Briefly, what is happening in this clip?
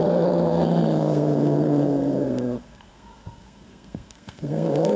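Tabby kitten growling while it holds a piece of paper in its mouth.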